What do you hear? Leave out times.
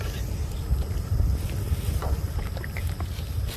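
A metal ladle lifting tamarind pods from water in an aluminium pot, with a few light clinks of metal against the pot and the bowl, over a steady low rumble.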